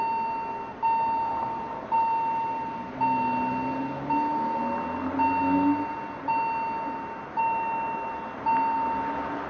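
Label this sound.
crossing bell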